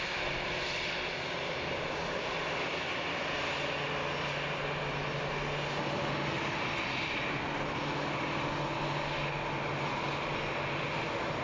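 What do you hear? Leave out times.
Airliner jet engines whining steadily and loud from an Airbus A319 being pushed back by a tug.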